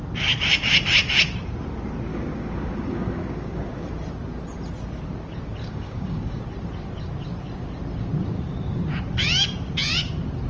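Magpies giving mobbing calls at a cat: a loud run of five quick notes about half a second in, faint short notes in the middle, and two rising calls near the end.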